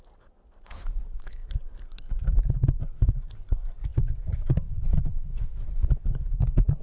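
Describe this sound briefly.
Boston Terrier puppy chewing and gnawing on a microphone in a wire shock mount: irregular wet mouth sounds and teeth clicks over heavy low thuds and rumbling.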